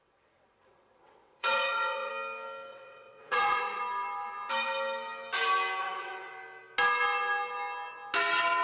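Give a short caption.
Tuned church bells in a bell tower rung as a concerto: about nine single strokes on bells of different pitch, irregularly spaced, each one ringing on and dying away, with a longer pause before the last stroke.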